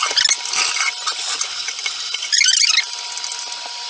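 A click, then a brief high squeak a little past the middle, as the kitchen tap is turned over to feed the water ionizer; a faint steady tone runs underneath.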